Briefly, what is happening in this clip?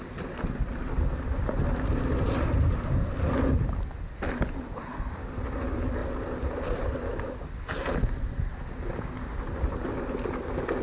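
A hardtail mountain bike riding fast down a dirt trail: wind rushing over the microphone and a constant rumble and rattle from the tyres and bike. Sharp knocks from bumps and landings come a few times.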